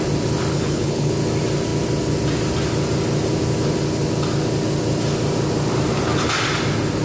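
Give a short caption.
Air compressor feeding an airbrush, running steadily with a constant hum and hiss.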